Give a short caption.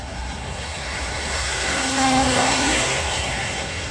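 Brushless electric motor and propeller of a 3D-printed RC Cessna 152 model plane flying a low pass.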